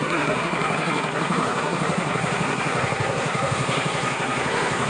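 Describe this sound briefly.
Single-cylinder horizontal diesel engine running steadily at idle as it warms up.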